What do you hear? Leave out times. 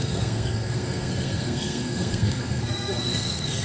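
Background ambience.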